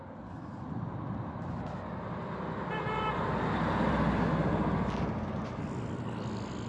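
A Freightliner Cascadia semi truck pulling a trailer drives past close by, its engine and tyres growing louder to a peak about three and a half to four and a half seconds in, then easing as it moves away. A short horn toot sounds about two and a half seconds in.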